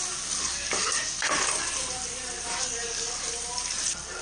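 Wooden spoon stirring a thick masala of onion, tomato and curd in a pressure cooker, with a steady sizzle of frying. A couple of sharp knocks of the spoon against the pot come about a second in.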